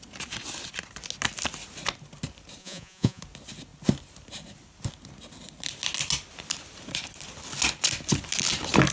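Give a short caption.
Cardboard Samsung Galaxy S8+ retail box being handled and opened by hand: paper rubbing and scraping, a seal tab peeled and torn, and the inner box slid out of its sleeve.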